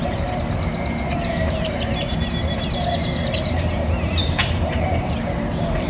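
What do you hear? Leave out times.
Several birds chirping and trilling over a steady outdoor background hum, with a few sharp clicks.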